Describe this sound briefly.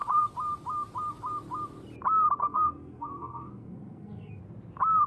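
Zebra dove (perkutut) cooing.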